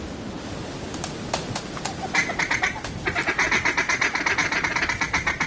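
Duck call blown in a fast feed chatter: after a few single clucks it breaks, about two seconds in, into a quick, even run of about nine clucks a second, calling to ducks circling overhead.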